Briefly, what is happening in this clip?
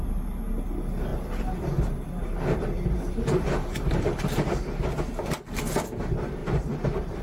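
Washer-dryer running: a steady low rumble with rapid, irregular clicking throughout.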